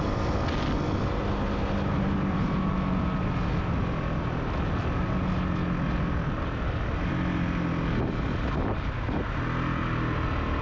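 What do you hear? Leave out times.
Yamaha motorcycle engine running while riding, with wind rushing over the microphone.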